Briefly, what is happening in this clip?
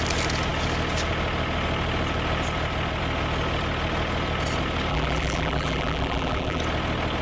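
A steady tractor engine idling sound, an even low hum that holds without change, with a few faint clicks from the plastic toy tractor being handled.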